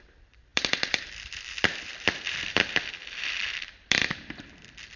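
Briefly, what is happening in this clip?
Fireworks going off: a string of sharp bangs from bursting rockets and shells.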